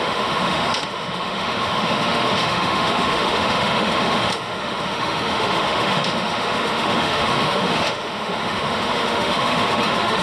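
Warner & Swasey #3 ram-type turret lathe running with a steady gear hum, broken by five sharp clunks from the hex turret being worked by hand.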